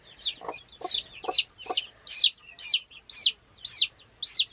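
A young chick peeping loudly and over and over, about two shrill peeps a second, each rising then falling in pitch, while it dangles held by the head: distress calls. A few soft low clucks sound underneath.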